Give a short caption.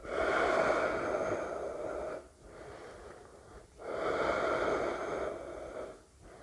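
A man breathing slowly and deeply while holding a yoga pose.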